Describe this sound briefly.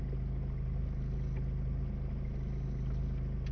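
Boat motor running steadily at trolling speed: a constant low hum, with a few scattered clicks and knocks on deck.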